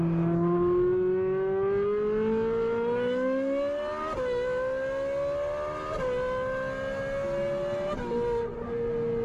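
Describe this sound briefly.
Ferrari 458's naturally aspirated V8, fitted with a Brilliant aftermarket exhaust, running hard at full throttle on track.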